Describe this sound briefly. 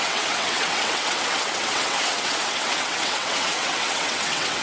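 Heavy rain pouring down onto a paved driveway: a steady, even hiss.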